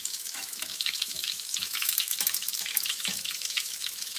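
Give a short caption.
Breaded chicken cutlets shallow-frying in hot ghee over medium heat: a steady sizzling crackle full of tiny pops.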